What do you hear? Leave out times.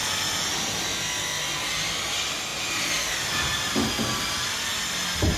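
A power tool's motor whining, its pitch wavering up and down as it runs.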